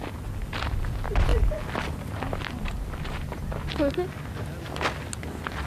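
Footsteps on a dirt hillside, irregular steps with the sharpest one about a second in.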